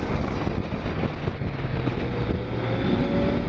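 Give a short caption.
Triumph Daytona 675's three-cylinder engine revving up again and again, its pitch climbing in steps as it runs through the gears, under heavy wind noise on a bike-mounted camera's microphone.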